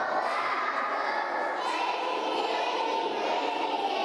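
A group of young children's voices, loud and continuous, shouting together over crowd noise.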